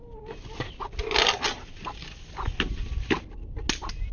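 Hens clucking while a heap of freshly pulled grass is rustled and pulled about in a wheelbarrow, with a few sharp knocks in the second half.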